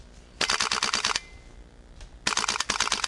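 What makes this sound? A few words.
airsoft gun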